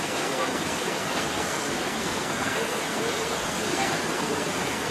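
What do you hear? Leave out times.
Steady rushing of a waterfall pouring down rock slabs, an even white-noise wash with no change in level.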